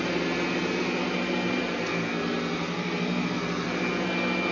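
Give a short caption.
Montgomery Ward-branded Eureka upright vacuum cleaner: a few clicks.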